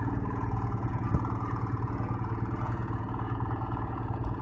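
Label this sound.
straw chopper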